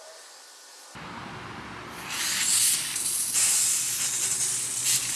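Front-yard lawn sprinklers switching on about a second in, then a steady hiss of spraying water.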